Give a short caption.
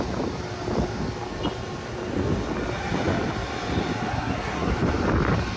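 Low vehicle rumble with gusts of wind on the microphone.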